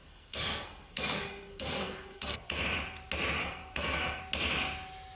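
Hammer blows driving a new kingpin bushing into the spindle bore of a Mack truck's Dana/Spicer steer axle, struck through a driver held in the bushing. There are about eight steady strikes roughly two-thirds of a second apart, each with a short metallic ring, then a couple more after a brief pause near the end.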